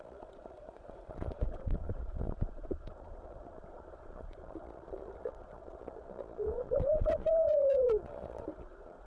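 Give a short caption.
Muffled underwater sound picked up by a submerged camera: a steady dull water rush.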